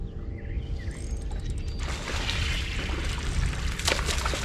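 Water rushing and splashing, starting about two seconds in, over a steady low rumble, with a few bird chirps in the first second.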